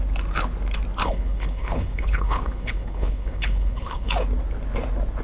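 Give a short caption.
Close-miked chewing of a mouthful of crunchy potato chips and hot dog.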